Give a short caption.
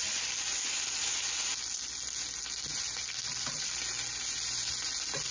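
Thin slices of cured country ham sizzling on a hot griddle pan: a steady high hiss.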